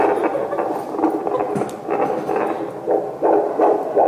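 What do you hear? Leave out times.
Fetal heartbeat played through a handheld fetal Doppler's speaker.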